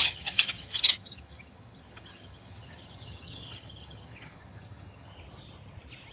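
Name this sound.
jingling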